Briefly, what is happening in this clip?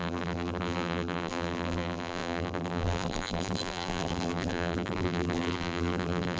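Metal climbing gear (carabiners and quickdraws) clinking now and then as the climber moves up the rock, with a handful of sharp clinks over a steady low rush of movement and air on the microphone.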